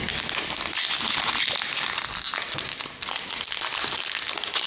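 Foil Pokémon Burning Shadows booster pack wrapper crinkling as it is handled and opened by hand, in dense crackles that come thickest about half a second in and again near the end.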